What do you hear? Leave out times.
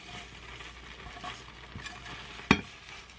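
Egg whites and broccoli sizzling in a nonstick frying pan while a silicone spatula stirs and scrapes through them.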